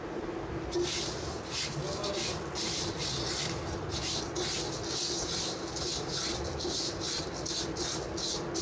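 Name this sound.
spatula stirring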